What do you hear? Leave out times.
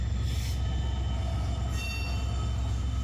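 A freight consist of three diesel-electric locomotives, a GE ES44AC and two EMD SD70ACe units, passing close by at low speed with their engines running in a steady heavy rumble.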